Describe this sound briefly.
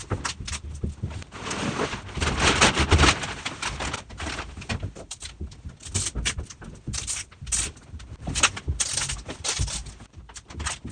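Plastic laminating film and its backing sheet crinkling and rustling as they are peeled apart and handled, in irregular bursts of crackle.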